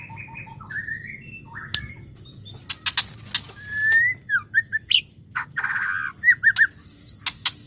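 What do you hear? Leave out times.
White-rumped shama singing: short, varied phrases of clear whistles and rapid chattering notes with pauses between them, and a few sharp clicks.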